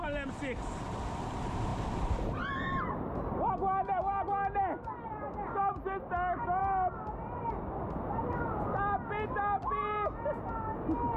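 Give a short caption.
River water rushing down a small rock cascade as a steady noise.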